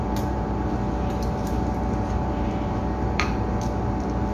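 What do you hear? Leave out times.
Steady hum of the Sanyo refrigerator's machinery running, with a few sharp metallic clicks and knocks as the sheet-metal control box cover is handled and screwed back on.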